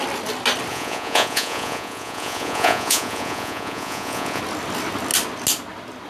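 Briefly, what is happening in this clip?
Two Beyblade spinning tops ripped from their launchers at once.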